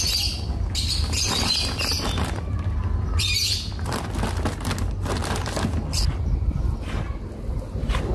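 Plastic potting-mix bag rustling and crinkling in bursts as a rubber-gloved hand scoops soil out of it and works it into a heap, with a few short, sharper scrapes in the second half.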